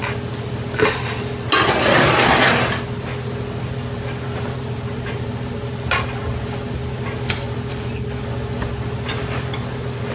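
Spatula scraping and tapping against a stainless steel mixing bowl, with a sharp clink about one and a half seconds in and a few lighter clinks later, over a steady low hum.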